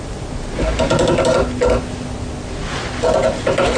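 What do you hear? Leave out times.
Pliers clicking and scraping on a metal fork tine as it is bent in a vise: scattered light metal clicks and taps.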